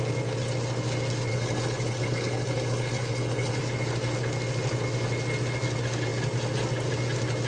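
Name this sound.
lathe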